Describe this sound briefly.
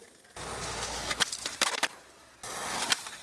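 Skateboard wheels rolling over concrete and pavement, broken by many sharp clacks of the board hitting the ground. The rolling noise starts and stops abruptly several times.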